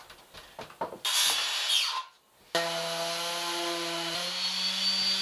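A few handling knocks of wood, a short burst of noise, then an electric random orbital sander running steadily on a wooden door from about two and a half seconds in, winding down near the end.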